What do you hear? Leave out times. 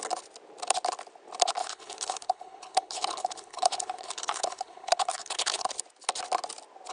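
Sped-up sound of paper being handled and cut on a sliding-blade paper trimmer.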